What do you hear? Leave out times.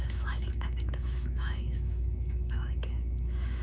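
A woman whispering in unvoiced speech.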